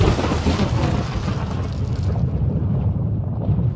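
A deep, continuous rumbling noise with a hiss on top, the hiss thinning out after about two seconds.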